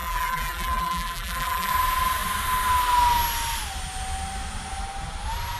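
RC electric ducted fan jet flying overhead, its fan whining steadily over a rush of air, louder about two and a half seconds in. The whine steps down in pitch about three and a half seconds in and comes back up near the end.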